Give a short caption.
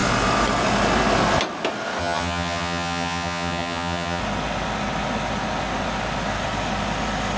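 Goodman air-conditioning condensing unit running, compressor and condenser fan, as a steady mechanical noise with a low hum.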